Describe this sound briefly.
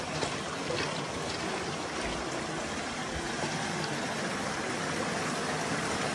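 Shallow mountain stream trickling over stones and gravel: a steady rush of water with a few sharp clicks.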